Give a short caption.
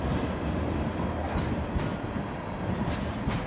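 Freight train of tank cars rolling past, the wheels clicking over the rail joints.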